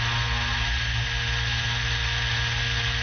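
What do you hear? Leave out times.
Electric motor of a Radian Pro RC glider, a brushless motor spinning a nose propeller, running at a constant throttle with an even whine. It is heard from a camera mounted on the plane, under a heavy low rumble of wind from the airflow.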